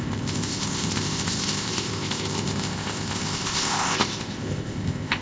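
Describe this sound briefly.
A strawberry sponge cake being loosened with a utensil and peeled up off the bottom of a nonstick frying pan.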